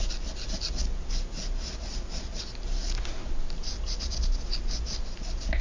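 Tim Holtz watercolor pencil scratching over embossed watercolor paper in short repeated coloring strokes, a few a second.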